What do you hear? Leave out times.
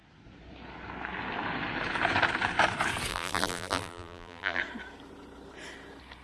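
A car approaching fast and passing close by on a gravel road, its tyres rushing and crackling on the gravel.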